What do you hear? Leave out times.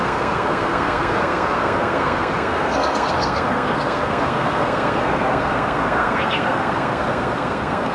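Outdoor ambience: a steady rushing noise.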